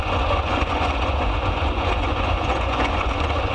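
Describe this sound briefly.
A 305 sprint car's V8 engine running hard at racing speed, heard from inside the open cockpit: a loud, steady drone with little change in pitch.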